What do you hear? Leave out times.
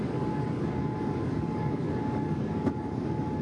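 Steady cabin noise of a Boeing 787-8 Dreamliner on approach with flaps extended, heard from a window seat over the wing: a low rush of airflow and engine noise with a steady mid-pitched hum running through it.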